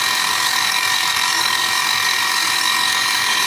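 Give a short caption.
End mill on a milling machine cutting flats into a resin pen blank.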